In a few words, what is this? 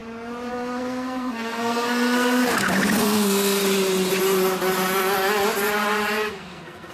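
kart engine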